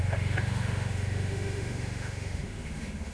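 A motor vehicle's engine running steadily as a low drone of rapid pulses, easing off about two and a half seconds in.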